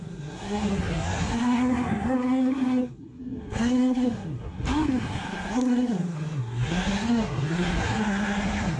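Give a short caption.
Loki X5 quadcopter's electric motors and propellers whining close to the onboard camera, the pitch rising and falling constantly with the throttle. There are several brief dips where the throttle is pulled back.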